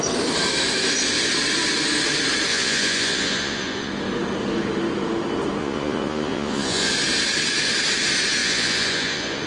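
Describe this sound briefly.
E5 series Shinkansen train running slowly into the platform and coming to a stop: a steady low rumble, with three spells of high hissing from the train.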